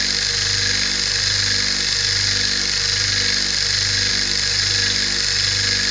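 Electric vacuum pump running steadily, pulling suction for a vacuum filtration: an even mechanical hum with a slow, regular throb, under a constant hiss.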